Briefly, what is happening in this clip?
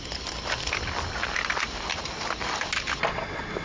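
A nylon camping-table storage bag being opened and rummaged through, with fabric rustling and irregular clinks and knocks as the aluminium roll-top and frame parts are taken out and set down on gravel.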